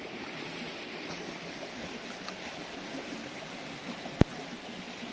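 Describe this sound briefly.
Steady outdoor rushing noise, like wind or running water.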